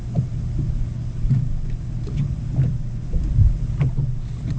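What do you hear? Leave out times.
Small waves slapping irregularly against a bass boat's hull over a steady low hum.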